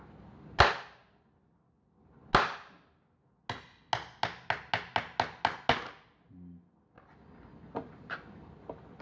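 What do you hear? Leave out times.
Cleaver chopping cooked chicken on a plastic cutting board.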